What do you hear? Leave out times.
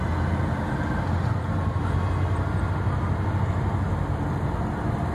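Steady street traffic.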